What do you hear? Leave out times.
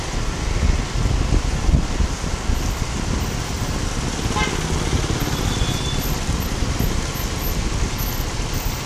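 Suzuki Gixxer SF 250's single-cylinder engine running under way, with wind rushing over the microphone as the bike rides through town traffic.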